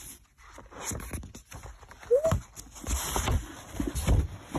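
Paper rustling and handling knocks as a folded glossy poster is pulled out and opened up, with irregular taps, the sharpest about three and a half seconds in.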